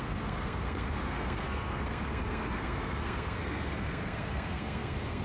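Steady low background noise of a crowded exhibition tent, with one faint click about half a second in.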